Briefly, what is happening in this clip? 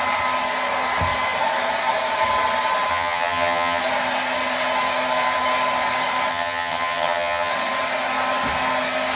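Handheld hair dryer running steadily, a constant rush of air with a steady whine, as it blows wet acrylic paint across a poured surface.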